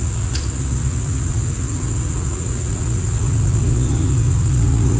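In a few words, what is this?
mechanical hum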